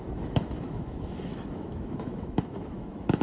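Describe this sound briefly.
Fireworks display going off: a quick, irregular run of sharp cracks and bangs over a steady low rumble.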